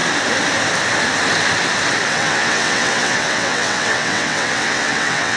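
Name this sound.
rain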